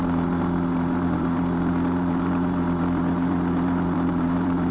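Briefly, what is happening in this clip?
Motorcycle engine droning steadily at a constant cruising speed, with a dense rush of wind and road noise over it.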